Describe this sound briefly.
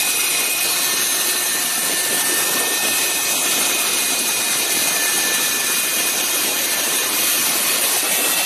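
DeWalt router with a bearing-guided trim bit running at full speed, cutting the overhanging plastic laminate flush along a countertop edge: a loud, steady motor whine with cutting noise, its pitch dipping slightly as the bit bites.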